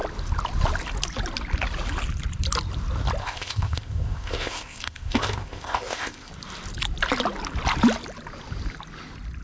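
Kayak paddling: water splashing and sloshing with irregular paddle-stroke splashes, over a steady low rumble.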